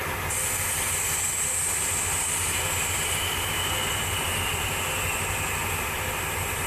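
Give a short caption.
Diesel-electric locomotive engine running with a steady low drone.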